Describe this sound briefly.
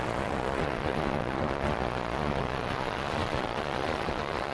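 Surf breaking on a sandy beach in strong wind, swelling and easing.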